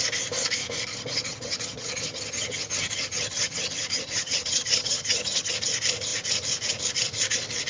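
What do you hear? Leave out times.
Steel knife blade (CPM-M4) being stroked rapidly back and forth across a wet 45 micron diamond sharpening plate: a steady, scratchy rasping in quick, even strokes as the coarse diamond grit grinds the bevel and raises swarf.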